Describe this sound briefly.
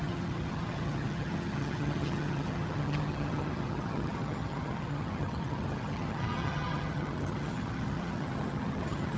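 Steady riverside background of rushing river water and a distant city traffic hum.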